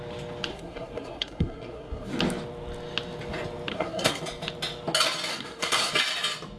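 Kitchen knife cutting cold butter into cubes on a plastic cutting board: a string of irregular light clicks and taps as the blade hits the board, with longer scraping stretches a little past the middle, over a steady background hum.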